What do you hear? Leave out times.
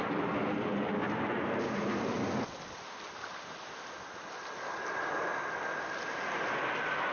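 Blue Angels F/A-18 jets flying over in a four-jet diamond formation.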